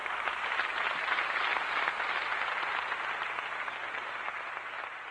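Audience applauding, a dense steady clapping that slowly fades toward the end.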